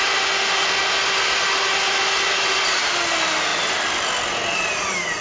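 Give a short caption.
Skil TS6307-00 10-inch jobsite table saw running steadily while its 40-tooth blade cuts a sheet of 3/4-inch MDF.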